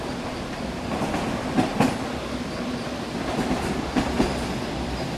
the same sound that cradles you into sleep and wakes you up, endless bulgarian railroad impressions, tacted by a fractal beauty of never equal repetition.